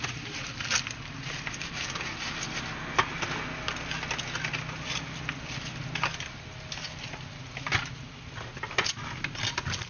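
Metal tongs clicking and scraping against a steel tray and bowls as crisp fried batagor pieces are picked up and dropped into a plastic bag, which crinkles. The sharp clicks come irregularly over a low steady hum.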